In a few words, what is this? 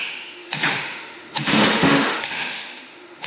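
hammer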